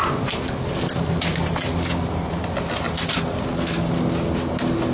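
Irregular light clicks and taps from Australian Terrier puppies moving about and playing, over a faint steady hum.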